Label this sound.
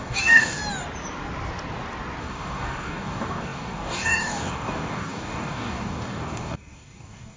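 cat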